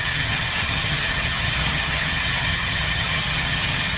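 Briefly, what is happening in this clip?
Gas Gas EC 125's single-cylinder two-stroke engine running at a steady cruising speed on the road, with wind rumble on the helmet-mounted microphone.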